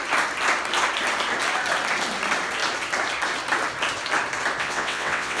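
A group of people applauding, many hands clapping at once.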